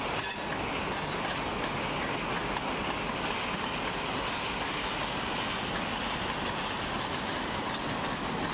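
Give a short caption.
CN freight train's boxcars and covered hoppers rolling past close by: a steady loud rumble and clatter of steel wheels on the rails.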